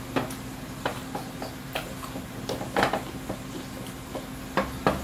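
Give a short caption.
Metal fork and spoon clinking and scraping against a plate while eating: scattered light clicks.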